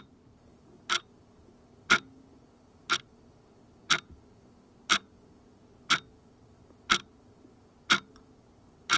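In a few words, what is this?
clock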